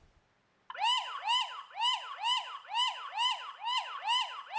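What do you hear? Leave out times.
Eufy floodlight camera's built-in siren sounding.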